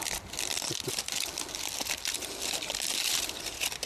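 Aluminium foil crinkling and tearing as it is pulled off flower stems by hand, in two spells of close crackle, the second about three seconds in.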